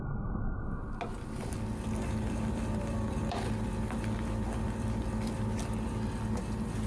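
Fried rice and mustard greens being stirred in a wok with a wooden spatula and a fork, with a faint sizzle under a few sharp clicks of the utensils against the pan, the loudest about three and a half seconds in.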